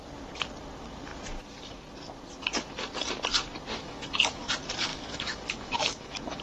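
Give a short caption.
Close-miked eating: clusters of crisp crunches as thin chips are bitten and chewed, alongside softer chewing of chocolate cake.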